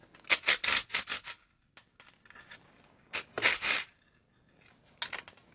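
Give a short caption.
Ratchet and socket loosening oil pan bolts: irregular metal clicks and clinks, with several short runs of rapid ratchet clicking.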